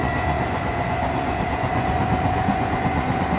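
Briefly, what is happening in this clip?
Odakyu 8000 series field-chopper-controlled electric train heard from inside the car while accelerating: the traction motor whine climbs steadily in pitch over a continuous wheel-and-rail rumble with clacking over rail joints, growing gradually louder.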